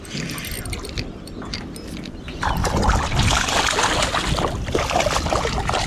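Water splashing, getting louder and busier from about three seconds in: a hooked tailor thrashing at the surface as it is drawn to the boat.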